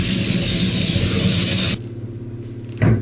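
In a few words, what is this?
faucet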